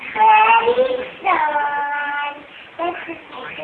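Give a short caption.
A young child singing without accompaniment, in several held notes broken by short pauses between phrases.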